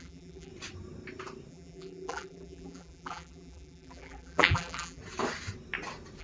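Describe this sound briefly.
Pool balls clicking.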